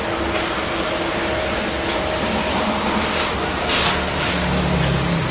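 A steady mechanical hum with a faint steady whine; its low drone grows stronger a little past the middle.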